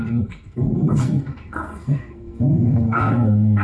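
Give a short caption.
Small dogs growling at each other in play.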